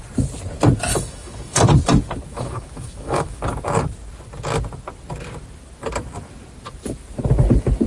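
A few faint, sharp clicks and taps of hands handling the plastic instrument cluster parts of a Chevy Caprice dashboard, with a soft rustle near the end.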